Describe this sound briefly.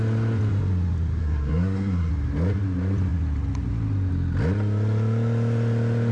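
Snowmobile engine running at a steady cruise.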